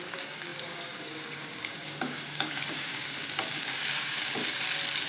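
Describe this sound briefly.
Chopped onions frying in hot oil in a pan.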